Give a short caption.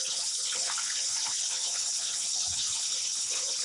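Water poured in a steady stream from a plastic jug into the top opening of an emptied plastic gravity water filter, splashing into its upper chamber.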